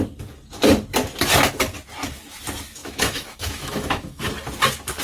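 A cardboard box being opened by hand: the top flap pulled up and back, with scraping, rustling and scattered knocks, the sharpest knock about a second in.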